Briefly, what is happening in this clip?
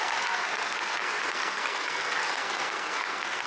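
Audience applauding.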